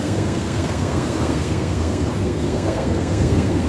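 Steady wind blowing across the microphone on the open deck of a moving boat, over the rush of water past the hull.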